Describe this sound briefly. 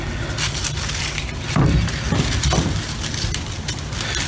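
Green plastic mesh gift wrap and ribbon crinkling and rustling as it is handled and fitted onto a chainsaw's handle.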